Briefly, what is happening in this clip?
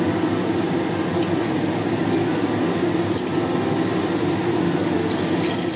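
Kitchen range hood exhaust fan running steadily, with oil crackling and spitting as an egg fries in a wok, and a wooden spatula now and then scraping the pan.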